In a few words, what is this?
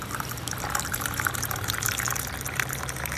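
liquid pouring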